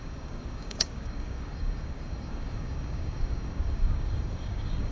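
Wind rumbling on the microphone, with one sharp click about a second in and faint bird chirps later on.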